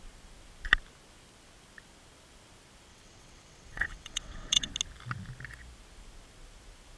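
Sharp clicks and knocks picked up inside a Water Wolf underwater fishing camera's housing as it hangs and spins on the line: one click about a second in, then a cluster of clicks and knocks from about four to five and a half seconds in, over a low steady hiss.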